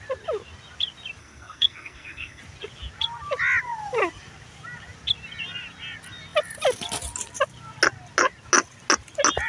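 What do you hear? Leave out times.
Francolins calling: scattered short chirps and falling notes.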